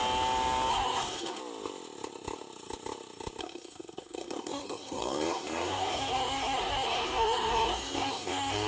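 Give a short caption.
Stihl 070 chainsaw's big two-stroke engine ripping lengthwise through a log.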